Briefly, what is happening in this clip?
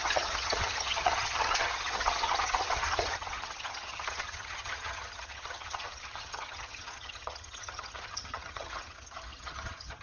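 Spring rolls deep-frying in about an inch and a half of cooking oil at about 350 degrees, sizzling steadily.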